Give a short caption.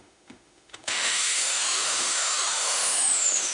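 Corded electric drill running as a twist bit bores holes through the thin plastic bottom of a storage tote, in two long runs with a short pause of small clicks and handling noises between them. Its high whine rises and falls several times.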